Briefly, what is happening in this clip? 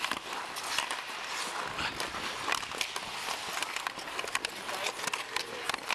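Hockey skate blades scraping and carving on rink ice, close to a player-worn camera, with many sharp clicks of sticks and puck on the ice.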